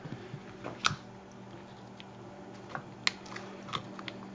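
Locking pliers and steel parts being handled and clamped onto a go-kart's steel-tube front axle: scattered sharp clicks and knocks, the loudest about a second in and just past three seconds, over a faint steady hum.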